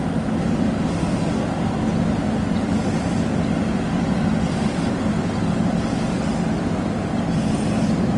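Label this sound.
engine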